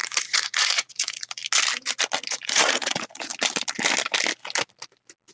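Foil hockey-card pack being torn open by hand, its wrapper crinkling in a quick, irregular run of crackles that stops about four and a half seconds in.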